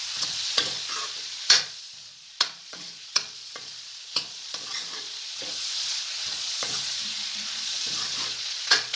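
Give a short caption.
Sliced onions frying in oil with spices in a metal kadhai: a steady sizzle, broken by irregular sharp clicks and scrapes as a steel ladle stirs them against the pan.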